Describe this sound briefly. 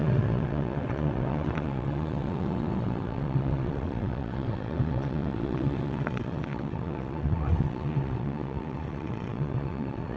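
Street traffic noise: a steady urban rumble.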